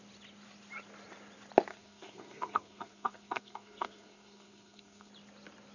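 Hens clucking while they peck at cantaloupe seeds and pulp: one sharp knock a little under two seconds in, then a quick run of short clucks.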